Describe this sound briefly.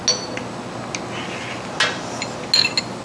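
Steel clamping hardware clinking and clanking against a milling machine's cast-iron table as a strap clamp is set into the T-slots: scattered sharp metallic clinks with a short ring.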